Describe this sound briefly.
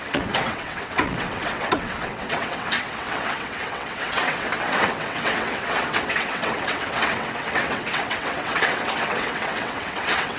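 Birds calling over a steady outdoor hiss, with occasional sharp knocks of a cleaver striking a wooden chopping block.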